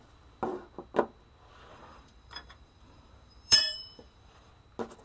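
Metal-on-metal knocks and clicks of hand tools and hardware on a truck's air brake chamber, with one sharp ringing clink about three and a half seconds in, the loudest sound.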